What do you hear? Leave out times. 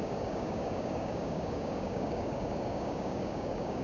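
Steady, low rush of river water running over shallow rapids, even throughout.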